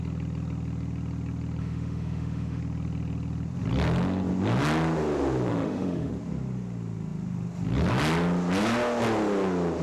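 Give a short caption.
BMW E46 exhaust, straight-piped with a single catalytic converter left in, idling steadily.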